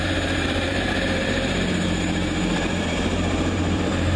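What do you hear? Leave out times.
A Class 390 Pendolino electric train rushing through the station.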